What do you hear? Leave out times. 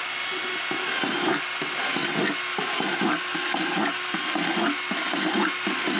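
Cordless drill with a 1/4-inch bit boring holes through the plastic bottom of a coffee can. The motor runs steadily, with frequent clicks and crackles as the bit cuts through the plastic.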